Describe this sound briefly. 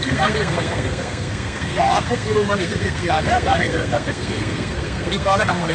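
A man speaking at a street press briefing, with a steady hum of road traffic behind his voice.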